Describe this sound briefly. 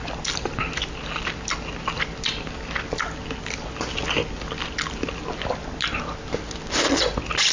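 Close-miked eating of grilled mackerel and rice: wet chewing and biting with many small mouth clicks. Four or five louder, noisier bursts stand out.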